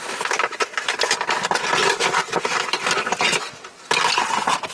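Packaging crinkling as it is handled: dense, irregular crackles in quick succession, with a short lull about four seconds in.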